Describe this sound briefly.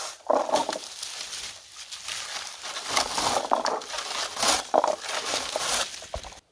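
Irregular rustling and crackling of low wild blueberry (bilberry) bushes as the leafy stems are stripped by a gloved hand and a handheld berry-picking scoop.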